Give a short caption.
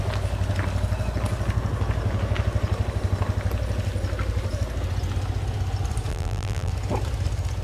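Steady low rumble of an engine running, with a faint droning tone sliding slowly lower and a few faint ticks.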